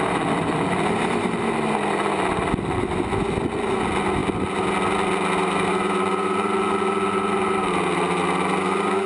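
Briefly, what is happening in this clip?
Tricopter's electric motors and propellers buzzing steadily, recorded on board, their pitch wavering up and down with throttle changes.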